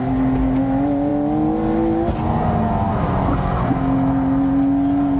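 McLaren 750S's twin-turbocharged 4.0-litre V8 running under light load. Its pitch climbs slowly, drops about two seconds in as it shifts up, and then climbs again.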